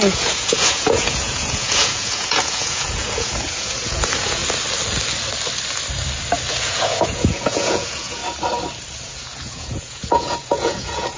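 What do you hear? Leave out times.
Chopped vegetables sizzling in a frying pan while a wooden spoon stirs them.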